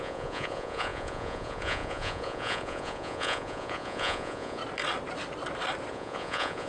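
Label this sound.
woodworking tool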